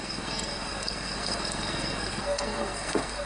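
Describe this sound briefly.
Crickets chirping.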